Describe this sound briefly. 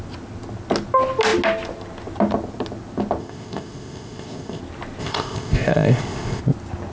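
Keypad buttons on a handheld radio being pressed.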